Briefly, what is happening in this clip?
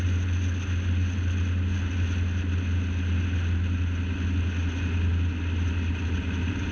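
A car driving at steady cruising speed: a steady engine hum with tyre and wind noise, unchanging throughout.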